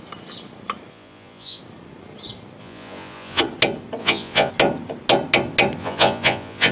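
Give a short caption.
Hammer striking a chisel against the rusted hub bore of a truck's front steering knuckle, knocking off rust scale that had puffed up where the old wheel bearing wasn't seated.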